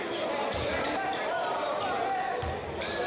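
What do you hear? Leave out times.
Basketball bouncing on a hardwood gym floor, with players' feet thudding, under steady crowd chatter echoing in a large gym.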